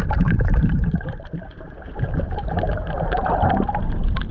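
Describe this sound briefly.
Underwater noise picked up by an action camera in its waterproof housing as a spearfisher swims: a steady low rumble of moving water with uneven gurgling surges, and a faint steady whine above it.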